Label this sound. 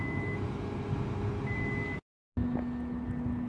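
reversing alarm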